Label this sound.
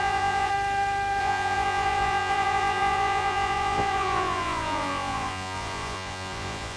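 siren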